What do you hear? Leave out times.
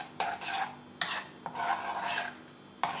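Thin flour batter being stirred by hand in a steel bowl.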